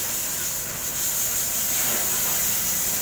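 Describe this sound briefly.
A steady high hiss.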